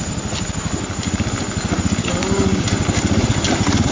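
Honda scooter engine running as it rides down a dirt track toward the listener, its fast, even putter growing steadily louder as it approaches.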